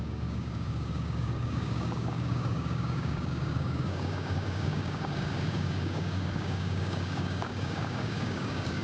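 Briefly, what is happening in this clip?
Motorcycle engine running steadily while riding along a rough village road, with road and wind noise.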